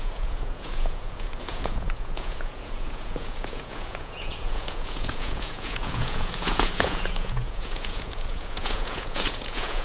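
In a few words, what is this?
footsteps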